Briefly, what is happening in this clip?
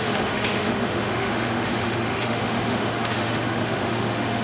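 A steady low hum, with faint squelching and a few small clicks as soft pumpkin gnocchi dough is squeezed out of a plastic piping bag onto parchment paper.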